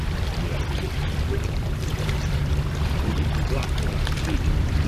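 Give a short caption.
Boat motor idling, a steady low hum.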